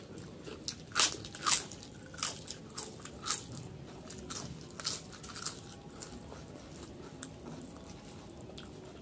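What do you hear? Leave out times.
Close-miked eating: crunchy bites and wet mouth clicks while chewing a handful of rice with a crisp topping.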